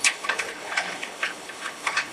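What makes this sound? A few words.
ratchet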